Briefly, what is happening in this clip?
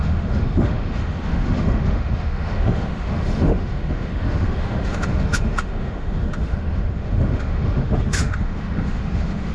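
Freight train's tank cars and covered hopper cars rolling past at a grade crossing: a steady low rumble with clacking of wheels over the rail joints.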